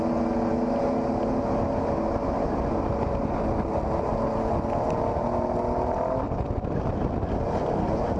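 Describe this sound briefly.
Dirt-track race car engine heard from inside the cockpit, loud throughout.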